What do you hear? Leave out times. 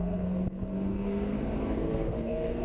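Honda S2000's four-cylinder engine heard from inside the cabin while the car is driven hard on track. Its pitch climbs, holds steady and dips with the throttle.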